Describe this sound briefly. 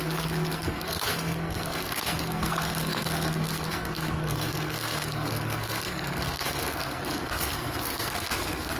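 Plastic courier mailer bag handled and torn open by hand: continuous crinkling and crackling of the plastic with sharp snaps now and then.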